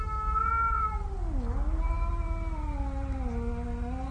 cat on heat
cats on heat at night